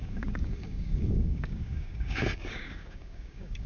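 Low, steady rumble of wind and motion noise on the camera microphone as the mountain bike rolls to a stop on a dirt trail, with a brief mumbled word a little past halfway.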